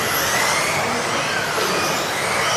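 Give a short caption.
Several electric off-road RC buggies racing together, their modified-class electric motors whining up and down in pitch as they accelerate and brake, over a steady rushing noise.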